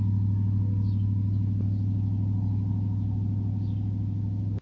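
An engine running steadily at idle, a low even hum that cuts off abruptly near the end.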